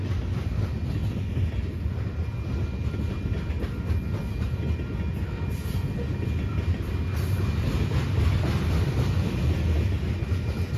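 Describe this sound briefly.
Freight train cars rolling past close by: a loud, steady rumble of steel wheels on rail, with wheels clicking over the rail joints.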